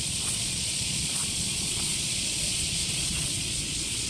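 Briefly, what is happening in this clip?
A steady high-pitched hiss throughout, with a few faint taps of footsteps on stone paving.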